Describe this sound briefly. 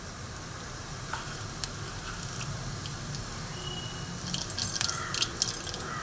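Mustard seeds, cumin and urad dal sizzling faintly in a little hot oil, with scattered crackles and pops: the tempering stage of a South Indian stir-fry.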